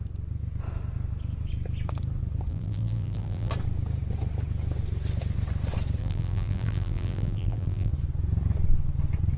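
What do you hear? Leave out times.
Dirt bike engine running at low revs on a rough trail, getting louder through the stretch.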